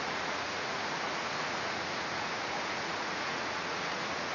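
Rain falling steadily: an even, unbroken hiss.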